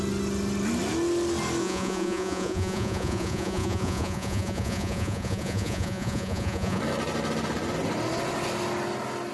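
Drag-racing cars' engines at full throttle down the strip, the pitch climbing as each car accelerates, with a second car's run taking over partway through. The sound fades out near the end.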